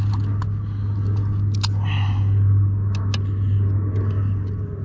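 A steady low hum, with scattered sharp clicks and brief rustles as a fish is handled in a landing net to get a frog lure out of its mouth.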